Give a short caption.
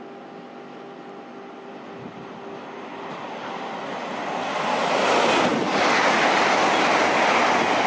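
A TransPennine Express Class 802 bi-mode train passing through at speed.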